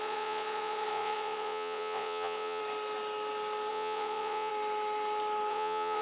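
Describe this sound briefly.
Vacuum cleaner running steadily with a constant motor whine, sucking dust out of an old CRT television's chassis while a brush scrubs over the circuit board and plastic, adding scratching and a few sharp clicks.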